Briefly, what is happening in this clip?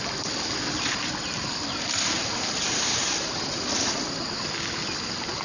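Insects keep up a steady high-pitched drone. Over the first part, water sloshes and gravel shifts as hands scoop in a shallow streamside pool.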